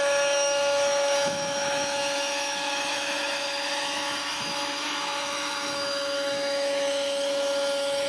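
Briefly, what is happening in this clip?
Motors of a twin-engine radio-controlled model plane running at a steady high pitch: an even, unbroken whine with overtones.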